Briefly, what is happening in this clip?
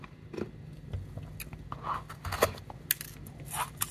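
Powdery ice being packed and squeezed between gloved hands: close, irregular crunching and crackling.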